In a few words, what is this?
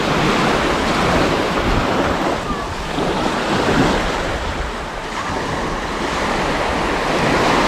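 ocean waves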